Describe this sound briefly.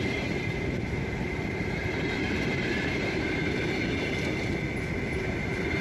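Passenger train carriages rolling slowly along the platform, a steady rumble of wheels on rail with a high, steady squeal from the wheels over it.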